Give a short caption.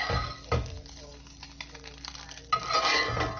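A metal spatula scraping and turning scrambled eggs and sweet potato chunks in a cast iron skillet, with irregular scrapes and clacks against the pan over a light sizzle of frying.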